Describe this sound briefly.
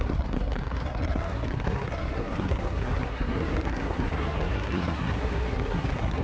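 Heavy wind buffeting on a camera mounted outside a Peugeot 306 turbodiesel, with the engine pulling hard underneath.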